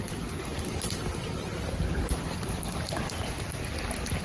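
Wood fire burning with a low hiss and scattered sharp crackles and pops, the loudest about a second in and several more two to four seconds in.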